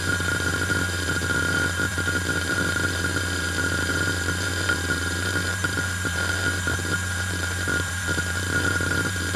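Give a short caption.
IBM Travelstar 25GS five-platter 2.5-inch hard drive spinning, with a steady high whine over a low hum, and irregular head-seek chatter as the drive is read during the Windows XP boot.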